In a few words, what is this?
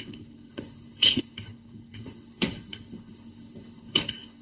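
wire cutters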